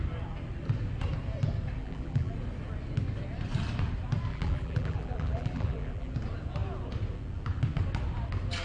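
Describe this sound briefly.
Basketballs bouncing irregularly on a hardwood gym floor as people dribble and shoot around, over the background chatter of people in the gym.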